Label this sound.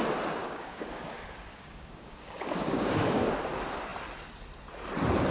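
waves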